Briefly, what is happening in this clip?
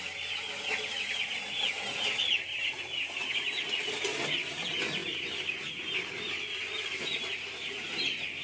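A flock of broiler chicks peeping non-stop in a dense, high chorus of countless overlapping calls. Underneath, a rake scrapes through the dry litter at intervals.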